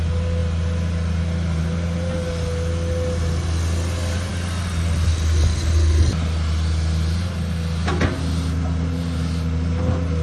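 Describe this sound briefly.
Komatsu PC210 excavator's diesel engine running steadily with a low hum, with several sharp knocks now and then.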